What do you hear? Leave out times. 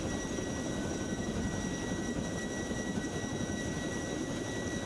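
Helicopter noise: turbine and rotor sound with several steady high whines.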